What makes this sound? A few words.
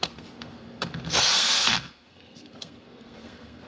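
power drill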